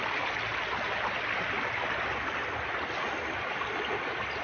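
Muddy floodwater rushing through a swollen creek after heavy rain, a steady rushing noise.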